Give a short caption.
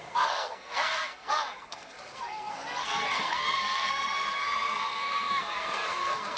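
Football crowd and players shouting and yelling in short, loud bursts.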